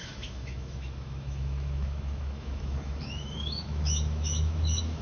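Small birds calling: a few short high notes, then rising whistles about three seconds in, followed by a quick run of short chirps. A steady low rumble sits underneath.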